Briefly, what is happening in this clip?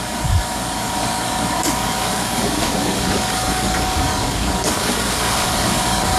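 PAPA-MULTI BOX pipe cleaner firing timed air pulses ('punch') into a water-filled heating pipe.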